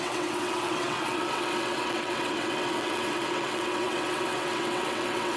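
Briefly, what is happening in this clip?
Day lab double sigma arm mixer running empty under power at a raised setting on its variable-speed drive: a steady machine hum and whine from the motor, gearing and turning blades.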